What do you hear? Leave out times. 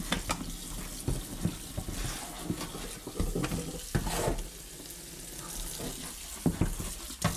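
Dirty water poured from a carpet cleaner's plastic tank splashing into a stainless steel sink, with scattered knocks of the tank against the sink as it is handled.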